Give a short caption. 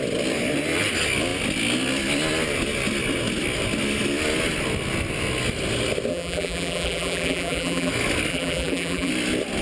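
KTM 300 two-stroke dirt bike engine, heard from on the bike, running hard with its pitch rising and falling again and again as the throttle is opened and shut along the trail.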